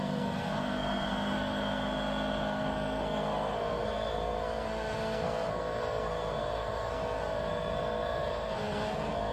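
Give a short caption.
Sport motorcycle engine heard from a camera mounted on the bike while it is ridden hard.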